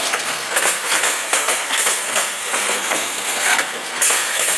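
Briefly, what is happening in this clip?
Open-top hopper cars of a CSX freight train rolling past: a steady clatter of steel wheels clacking over the rail joints, with brief high-pitched wheel squeals several times.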